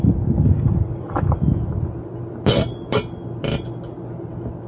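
Zip ties being pulled tight around a cable on a steel mast pole: a handful of short, sharp clicks and knocks, the loudest cluster about two and a half seconds in.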